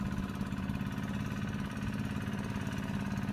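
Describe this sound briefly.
Two-wheel hand tractor's single-cylinder diesel engine running with a fast pulsing beat.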